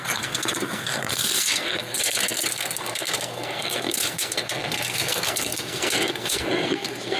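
Chunks of dry cornstarch crunching as they are bitten and chewed: a quick, irregular run of crisp crackles and clicks.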